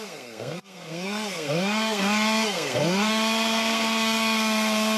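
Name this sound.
chainsaw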